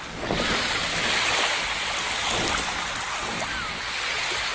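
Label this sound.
waves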